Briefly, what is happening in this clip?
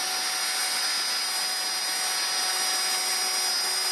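CNC router's spindle running at a steady high whine while its small end mill cuts a logo outline into plywood. Fainter tones come and go throughout as the machine moves.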